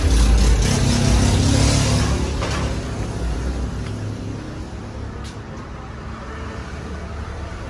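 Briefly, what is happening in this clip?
Street traffic noise.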